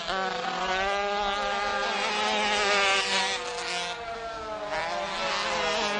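Several 125 cc two-stroke kart engines running hard at high revs together, their pitch dipping and climbing again as the karts go through the corners.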